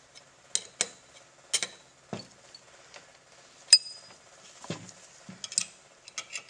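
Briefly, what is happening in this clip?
A 9/16 steel wrench clicking and clinking against the stainless steel tube fittings of a pneumatic pump motor as they are tightened.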